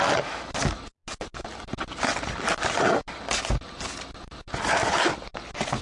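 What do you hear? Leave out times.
Sealed trading-card packs being pulled out of an opened cardboard hobby box and stacked on a table: an uneven run of rustling, sliding and scraping with light taps, loudest in a few stronger bursts.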